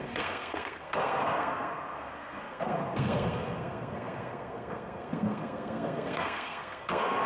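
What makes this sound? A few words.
skateboard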